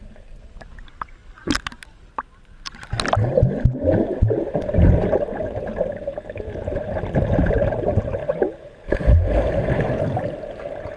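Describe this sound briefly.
Muffled water sloshing and gurgling from swimmers moving around a camera held underwater in a waterproof housing.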